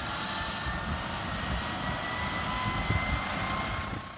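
Aircraft turbine engine running loud and steady: a heavy rumble with thin whines on top that creep slowly up in pitch, fading out near the end.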